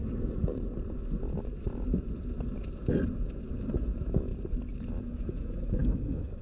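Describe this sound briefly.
Underwater sound picked up through a camera's waterproof housing: a low, rumbling water noise with scattered sharp clicks and knocks.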